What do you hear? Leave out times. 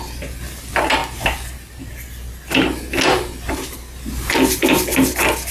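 Steel thumbwheel being unscrewed by hand from a milling machine's knee-crank shaft and the metal crank handle slid off.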